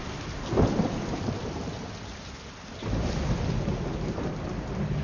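Thunderstorm: steady rain with deep thunder rumbling, a sharp thunderclap about half a second in, and another rumble building after a lull past the middle.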